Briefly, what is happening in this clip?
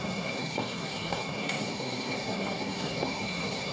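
Mill City 1 kg drum coffee roaster running steadily mid-roast, with a few faint clicks.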